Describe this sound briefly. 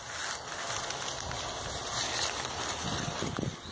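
Grassland wildlife ambience.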